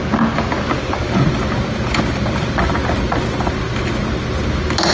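Gasoline running from a disconnected fuel line into a plastic bucket, with scattered light ticks and one sharp click near the end. The gas flows freely only with the fuel cap open, the sign of a gas cap that is not venting.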